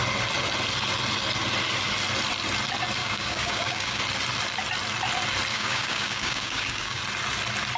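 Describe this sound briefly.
Chicken pieces and onion sizzling in a hot nonstick pot as creamy chicken à la king sauce is poured over them and stirred in with a wooden spatula.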